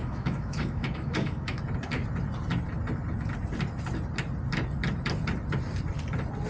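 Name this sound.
chicken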